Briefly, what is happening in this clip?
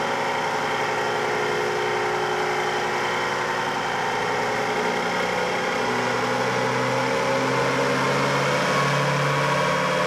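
L5P Duramax 6.6-litre V8 turbodiesel, fitted with an S369SXE turbo kit, running under load on a chassis dyno.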